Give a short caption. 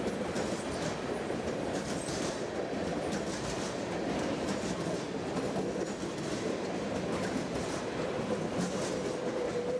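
A freight train of tank cars rolling past: a steady rumble of steel wheels on rail, with frequent clickety-clack as the wheels cross rail joints.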